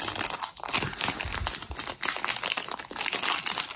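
Stiff plastic Battle Tags collectible pack crinkling and tearing as it is pulled open by hand, a dense run of crackles; the hard plastic resists opening.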